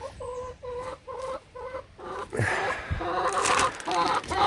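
Domestic hens clucking: a run of short, even clucks about two or three a second in the first two seconds, then louder, more varied clucking in the second half.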